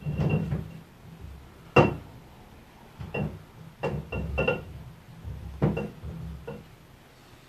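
Paintbrushes knocking and clinking against a glass jar as a hardened brush is worked in paint stripper, a series of irregular knocks with a sharp one about two seconds in.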